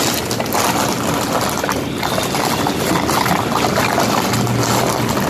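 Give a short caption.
Puppies licking and mouthing each other close to the microphone: a continuous run of soft, wet clicks and crackles.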